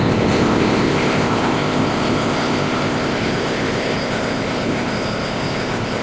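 Steady rushing noise of a loaded ballast hopper train on the move, heard from on top of the wagons: wind mixed with the rolling of the wheels on the rails, with a faint high whine above it.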